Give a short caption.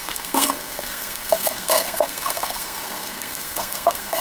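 Metal tongs setting charcoal briquettes into the ash in the bottom of a cast-iron camp oven.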